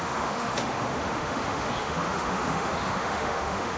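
Steady rushing outdoor background noise with no clear single source, and a faint click about a second in.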